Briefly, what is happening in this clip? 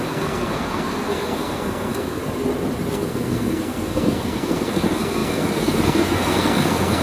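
Alstom Coradia LINT diesel railcar passing close by, its diesel engine running and wheels rolling on the rails, with a thin high tone over the top.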